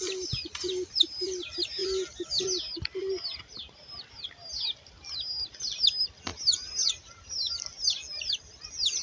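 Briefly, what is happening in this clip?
Small birds chirping faintly, a quick steady series of sharp, high, falling chirps.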